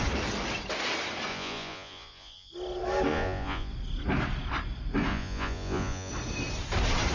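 Toy train and model vehicles clattering on a miniature railway, ending in a loud crash about six and a half seconds in as the train hits a trailer of toy bricks and they spill.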